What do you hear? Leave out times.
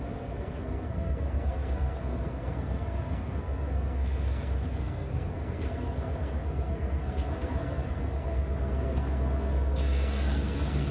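Three G class diesel-electric locomotives pulling a loaded grain train away from a loop, their engines rumbling steadily and growing louder as they draw near.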